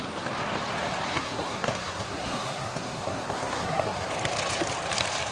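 Curtiss P-40N's Allison V-1710 V12 engine running at low power as the fighter lands and rolls out on the grass runway, a steady rumbling drone with no sharp changes.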